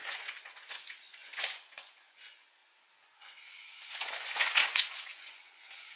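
Clear plastic wrapping crinkling and rustling in irregular bursts as it is handled, with a short quiet pause about two and a half seconds in and louder crinkling around four and a half seconds in.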